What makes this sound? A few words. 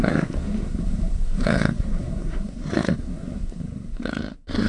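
cat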